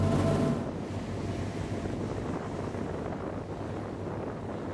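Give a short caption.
Steady wind buffeting the microphone and the rush of the sea around a moving boat.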